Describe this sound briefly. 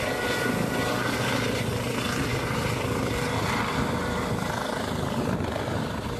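Light helicopter with a ducted-fan (Fenestron) tail lifting off and climbing away.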